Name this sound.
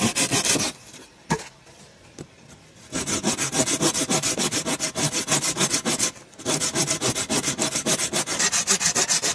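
bamboo rasping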